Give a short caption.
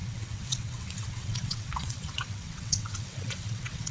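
Cat lapping water from a glass bowl: faint, irregular little clicks of its tongue, over a steady low hum.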